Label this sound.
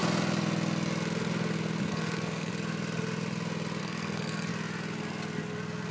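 lawn mower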